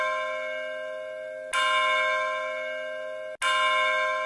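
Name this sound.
bell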